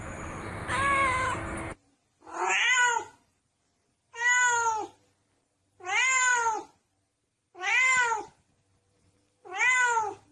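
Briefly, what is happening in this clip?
Domestic cat meowing over and over.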